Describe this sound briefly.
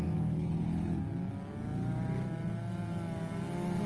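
Engines of stripped-down wreck-race cars running hard on a dirt track, revving as they race.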